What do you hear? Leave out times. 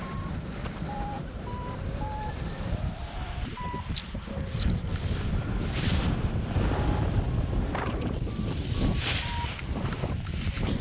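Wind rushing over the microphone in paraglider flight.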